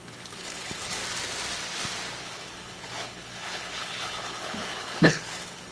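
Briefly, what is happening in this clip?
Soft rustling of a cloth towel being wiped over the face and handled.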